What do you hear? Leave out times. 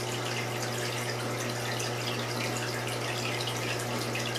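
Aquarium water trickling and bubbling steadily, with many small drip-like crackles over a steady low hum.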